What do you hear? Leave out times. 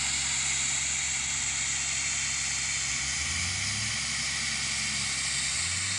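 Diesel engines of a borewell drilling rig and its air compressor running steadily.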